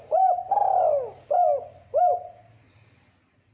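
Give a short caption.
Spotted dove (derkuku) cooing.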